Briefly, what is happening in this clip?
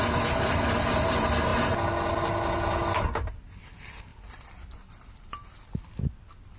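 Mini lathe turning a metal workpiece.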